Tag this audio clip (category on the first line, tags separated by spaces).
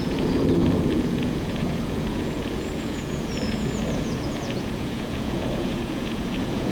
Soundscapes > Nature
data-to-sound soundscape modified-soundscape artistic-intervention sound-installation Dendrophone field-recording weather-data phenological-recording nature natural-soundscape raspberry-pi alice-holt-forest